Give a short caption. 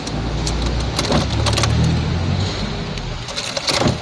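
Keys jangling and clicking in the ignition of a 2014 Nissan Versa.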